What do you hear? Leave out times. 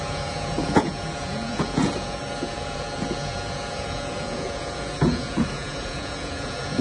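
Zumex orange juicer's plastic parts being handled: a few sharp plastic knocks and clacks.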